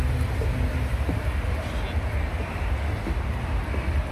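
Busy city street ambience heard while walking the sidewalk: a steady low rumble of passing traffic, with faint voices of passers-by.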